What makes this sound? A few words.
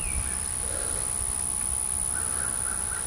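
animal call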